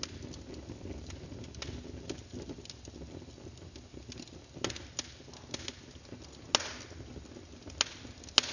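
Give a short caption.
Fire crackling: irregular sharp pops and snaps, a few of them much louder, over a steady low rumble of the flames.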